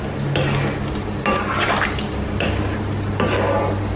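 Wooden spatula stirring vegetables in coconut milk in a non-stick wok, with about four light knocks and scrapes against the pan, roughly a second apart, over a steady low hum.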